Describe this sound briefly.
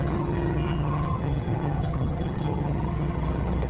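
Motorcycle engine running steadily at low speed, under the voices of people talking in a busy market.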